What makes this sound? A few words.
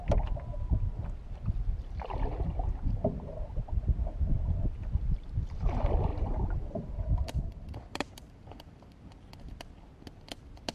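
canoe paddle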